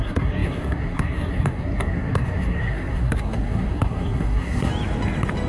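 Football being passed and controlled on grass: about ten sharp kicks and touches of the ball at uneven intervals, a second or less apart.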